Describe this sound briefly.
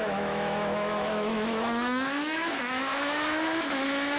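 Audi S1 Quattro replica race car's turbocharged five-cylinder engine accelerating hard up through the gears. Its pitch climbs and drops back at each upshift, and it fades as the car pulls away.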